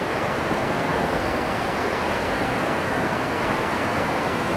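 Surf breaking offshore and a shallow wave washing up the sand in a steady rush, building briefly at the start.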